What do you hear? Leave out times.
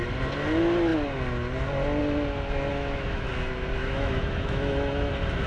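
Can-Am Maverick X3's turbocharged three-cylinder engine running under way.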